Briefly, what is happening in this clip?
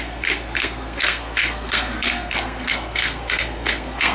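Hand-twisted pepper grinder grinding.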